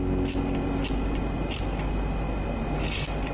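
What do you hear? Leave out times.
Small scissors snipping the combed-yarn fur coat of a miniature dog sculpture: about nine short, crisp snips at an irregular pace.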